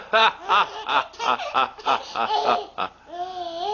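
Baby boy laughing: a quick run of short laughs, about three or four a second, then a longer drawn-out squeal that wavers in pitch from about three seconds in.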